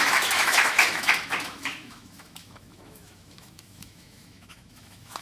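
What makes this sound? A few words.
audience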